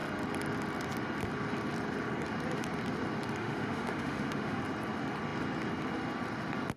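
An engine running steadily, with a few faint clicks; it breaks off abruptly near the end.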